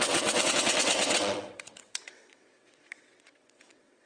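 Cordless impact driver hammering a screw into a metal electrical box on a wooden joist: a rapid, loud rattle lasting about a second and a half, then stopping. A few small clicks follow.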